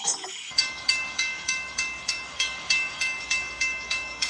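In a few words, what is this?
crossing bell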